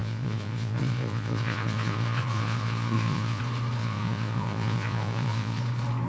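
Sharpened loop tool shaving clay off an upturned bowl spinning on a potter's wheel: a continuous scraping hiss that grows stronger about a second in, over the wheel's steady low hum.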